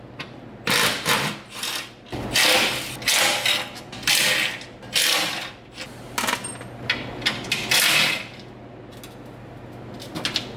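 Ratchet wrench clicking in about ten short bursts as the bolts holding a metal skid plate under the car are undone, stopping about two thirds of the way in. A few light clicks follow near the end.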